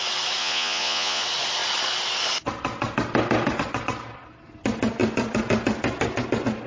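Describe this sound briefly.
A steady hum.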